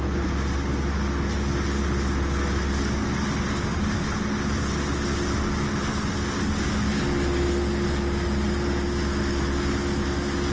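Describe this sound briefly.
Boat's Mercury 90 outboard motor running steadily under way, a constant low hum, with water rushing past the hull.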